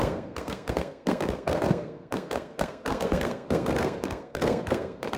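Firework cake burning in a bonfire, its charges going off in a rapid, irregular string of sharp bangs, about three or four a second.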